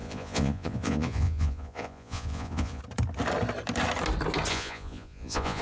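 Hands handling electrical wire inside a wooden cabinet: rustling with scattered light knocks and clicks.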